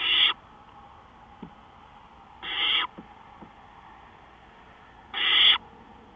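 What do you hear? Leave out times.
Barn owl owlets giving their rasping, hissing begging call.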